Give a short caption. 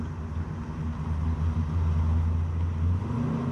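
A 1957 Chevrolet's engine idling with a deep, steady note as the car rolls slowly.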